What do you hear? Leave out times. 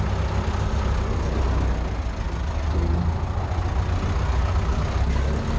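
Ursus C-360 tractor's four-cylinder diesel engine running under load while pulling a cultivator, heard from inside the cab.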